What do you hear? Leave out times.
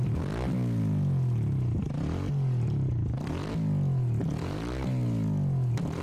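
Sinnis Apache 125 motorcycle running loud through a Lextek carbon-tip exhaust with the baffle removed.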